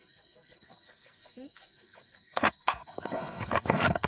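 Knocks and rustling from a handheld camera being handled and swung around, starting about two and a half seconds in, over a faint steady high-pitched whine.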